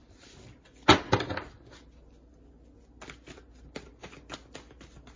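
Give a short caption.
A tarot deck being shuffled by hand: a run of light card taps and flicks.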